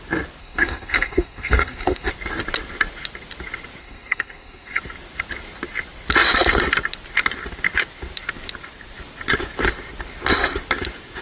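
Footsteps crunching and scraping over debris and charred timber on the floor, a stream of irregular cracks and crunches with a louder scuffle about six seconds in.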